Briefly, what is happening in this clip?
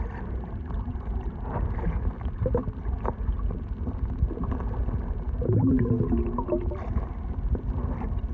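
Muffled underwater sound picked up by a submerged camera: a steady low rumble of water against the housing with scattered clicks and knocks.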